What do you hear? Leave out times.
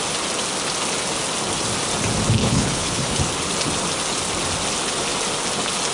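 Rain falling steadily on a tin roof, an even patter.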